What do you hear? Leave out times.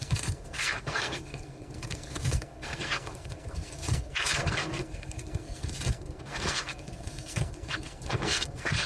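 A hand squeezing and scrubbing a foam-soaked cloth in a tub of thick detergent suds.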